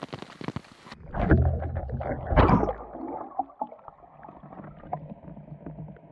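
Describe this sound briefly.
Rain pattering, with close drops ticking sharply.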